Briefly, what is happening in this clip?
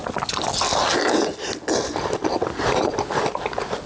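Close-miked biting and wet chewing of juicy yellow-rind watermelon flesh, a steady crackle of juicy crunches with three louder bites spread through.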